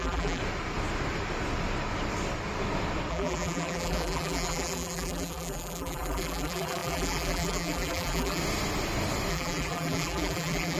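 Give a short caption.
MTR M-Train electric metro train running, heard from inside the carriage: a steady rumble of wheels on rails over a low, even hum.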